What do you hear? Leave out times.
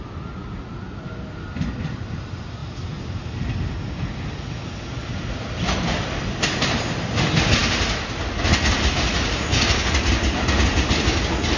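An R46 subway train running past on elevated track.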